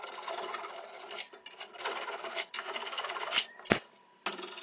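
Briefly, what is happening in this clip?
Japanese-style pull saw cutting protruding wooden wedges off flush with a board, in bouts of rasping strokes with short pauses between them.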